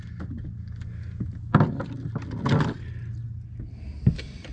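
Steady low hum of a small fishing boat's engine running. A few sharp knocks and clatters, about two seconds in, near three seconds and past four seconds, come from gear being handled on board.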